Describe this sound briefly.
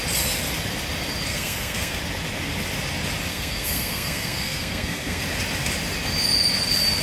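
Norfolk Southern freight cars, mostly covered hoppers, rolling past close by: a steady rumble of steel wheels on the rails, with a few brief, high-pitched wheel squeals.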